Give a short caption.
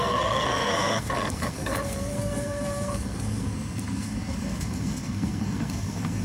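A 7¼-inch gauge miniature locomotive rumbles steadily as it runs toward the listener along the track.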